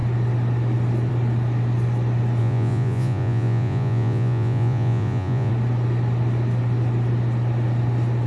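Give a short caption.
Wall-mounted split air conditioner running: a steady low hum with an even airy hiss. A few faint rustles come from a head scarf being tied.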